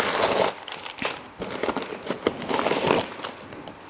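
Packing material rustling and crinkling as a hand pulls it out of a cardboard box, in irregular bursts with small clicks of the cardboard.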